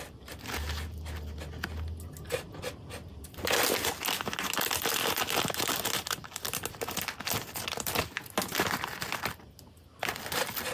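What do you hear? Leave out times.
Foil-lined plastic snack bags crinkling and rustling in repeated bursts as they are handled and torn open.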